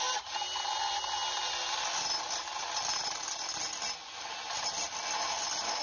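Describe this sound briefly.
Milwaukee M18 cordless portable bandsaw cutting steel strut channel.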